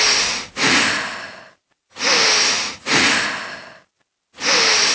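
A person breathing slowly and deeply, each in-breath followed by an out-breath with short pauses between breaths: two full breaths and the start of a third.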